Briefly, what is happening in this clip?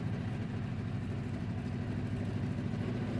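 Engine of a slow-moving vehicle running steadily at low speed.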